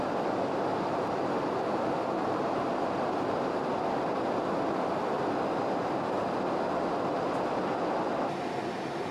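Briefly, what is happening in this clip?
Steady cabin noise of a Boeing 787-8 airliner in flight: an even hiss of engine and airflow noise through the fuselage.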